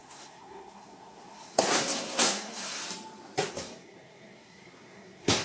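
Oven door and metal baking tray being handled: a scraping rattle as the tray is slid out over the oven rack about one and a half seconds in, a couple of clicks, then a sharp knock just before the end.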